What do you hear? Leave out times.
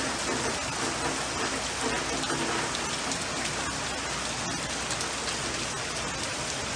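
Steady rain falling on leafy plants: a continuous hiss with many separate drop hits ticking through it, its level even throughout.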